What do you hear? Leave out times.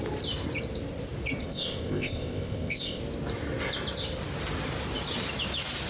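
A brood of week-old chicks, Cornish meat chicks and black sex link layer chicks, peeping faintly: many short, high peeps scattered throughout.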